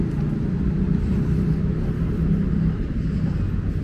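A large engine running at a steady pace, a low humming drone that holds level throughout.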